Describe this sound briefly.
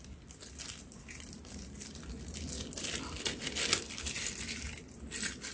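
Small clear plastic bag crinkling and tearing as it is opened by hand.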